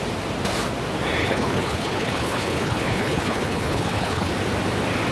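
Mountain stream rushing over rocks: a steady, even rush of water.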